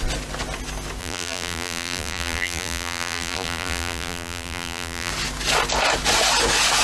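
A cloth rubbing over the body of a sewing machine as it is wiped clean, in a series of wiping strokes with a few light knocks. The longest and loudest stroke comes near the end.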